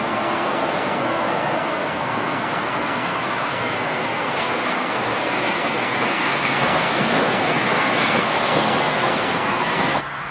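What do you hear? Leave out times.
Five-section low-floor Glattalbahn tram.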